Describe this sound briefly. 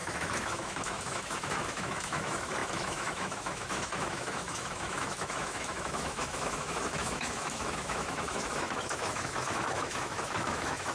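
Steady rain pattering on wet paving and gravel.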